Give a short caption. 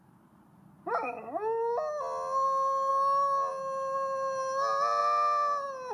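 Gray wolf howling.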